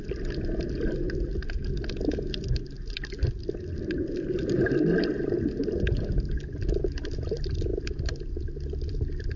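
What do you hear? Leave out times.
Muffled underwater sound of sea water moving and gurgling around a submerged camera, with scattered small clicks and knocks.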